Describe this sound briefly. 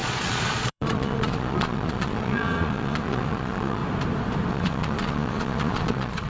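Toyota Raize driving on a wet road in the rain.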